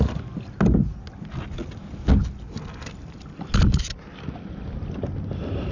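Four sudden knocks and thumps on a kayak as a landing net and a fish-lip grip are handled, the loudest a little before three and a half seconds in, over a low steady hiss.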